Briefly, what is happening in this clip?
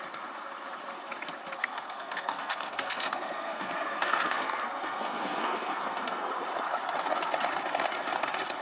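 Miniature railway train running along the track: a steady rumble of small steel wheels on the rails with frequent clicks over the rail joints, heard from the riding car.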